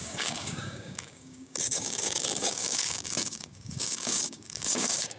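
Crunching and scraping of crusted snow and ice right against a phone's microphone, in irregular bursts with sharp crackles, as the phone is handled and set down on the ice.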